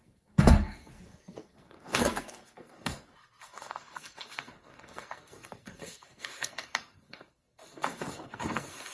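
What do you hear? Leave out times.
Intermittent handling noises from working on a portable sewing machine by hand: irregular clicks, knocks and rustling as it is threaded and adjusted, with no motor running.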